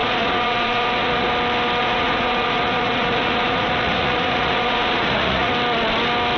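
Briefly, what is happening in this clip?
Electric motor and propeller of a Multiplex EasyStar RC plane in flight: a steady whine over heavy wind rush on the microphone.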